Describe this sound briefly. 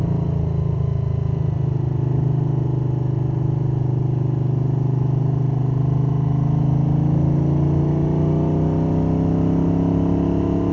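1982 Moto Guzzi 850 Le Mans III's air-cooled V-twin running under way through Lafranconi Riservato Competizioni exhausts. Wind noise and valvetrain sound come through, picked up by a microphone wrapped in cotton cloth in a jacket pocket. The engine note climbs slowly, holds steady.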